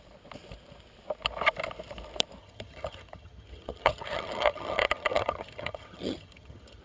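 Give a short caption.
Handling noise: irregular knocks, clicks and rustles of a camera mount and riding gear being handled up close, with no engine running.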